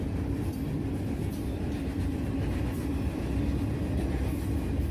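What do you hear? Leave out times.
Freight train of open hopper cars rolling past, steel wheels clacking over the rail joints with a steady rumble.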